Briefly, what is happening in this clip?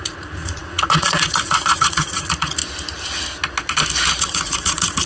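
Small screwdriver driving the screws back into an Acer Aspire 3 laptop's plastic bottom cover.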